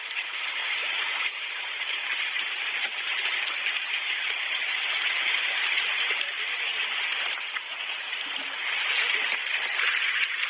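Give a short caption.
Hybrid mangur catfish crowding and thrashing in shallow water, a dense and constant splashing as they feed.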